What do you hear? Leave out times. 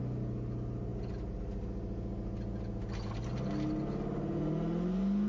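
Chevy C10 truck's swapped 5.3-litre LS V8 with an aftermarket cam, running steadily on the road.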